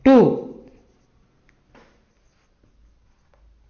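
A man says one word, then faint, scattered strokes of a marker pen writing on a whiteboard.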